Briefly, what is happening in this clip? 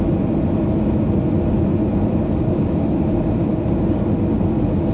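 Airbus A320 cabin noise on final approach: a steady rumble of engines and airflow heard from a window seat by the wing.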